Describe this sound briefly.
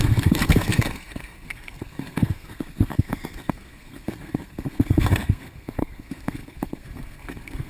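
Mountain bike ridden fast down a dirt singletrack: the bike rattling and clattering over bumps, with tyre noise and a low wind rumble on the microphone that swell in louder stretches.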